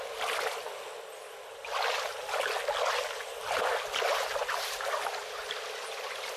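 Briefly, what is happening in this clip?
Kayak paddle strokes dipping and splashing in a slow creek, with water trickling off the blades.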